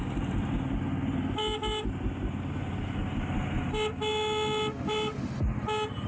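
Vehicle horn honking in short toots: two quick beeps about one and a half seconds in, then a run of beeps, one held longer, from about three and a half to five and a half seconds in. The horns sound over steady engine and road rumble.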